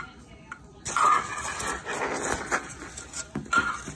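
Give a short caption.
Kitchen handling sounds as raw cinnamon rolls are pulled from an opened cardboard dough tube and set into a glass baking dish. Irregular scrapes and rustles are broken by several sharp taps.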